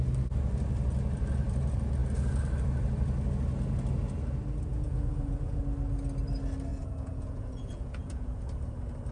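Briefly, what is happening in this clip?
Cabover semi truck's diesel engine running steadily, heard from inside the cab as the truck drives, with road noise.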